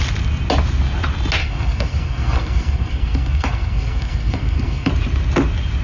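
Sharp knocks and clatters, about five spread over a few seconds, as a padded seat is handled and set down into the plastic body of a kids' electric ride-on car. A steady low hum runs underneath.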